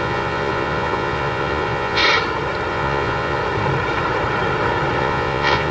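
Steady hum and hiss of a quiet car interior, broken by one short sharp noise about two seconds in and a fainter one near the end.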